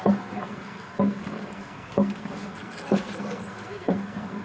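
A single drum struck about once a second, five sharp beats with a short ring, keeping a steady marching tempo as the band files off the field.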